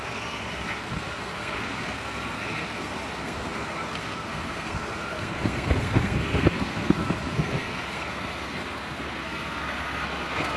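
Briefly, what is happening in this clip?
Diesel locomotive drawing a passenger train slowly toward the listener, its engine running steadily.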